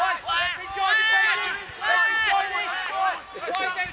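Several people shouting over one another, with long drawn-out calls about a second in and again about two seconds in.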